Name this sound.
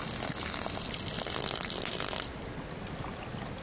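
pouring water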